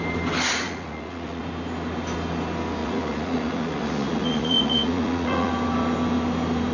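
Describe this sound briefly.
Hiroshima Electric Railway 800-series tram heard from inside while running: a steady, loud rumble of motors and wheels on rail, with a low hum and a thin high whine.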